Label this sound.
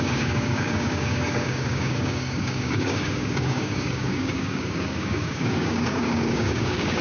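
excavator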